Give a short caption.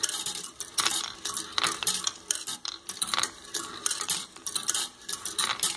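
Steel balls rolling and clattering along the brass-rod tracks of a wooden marble machine.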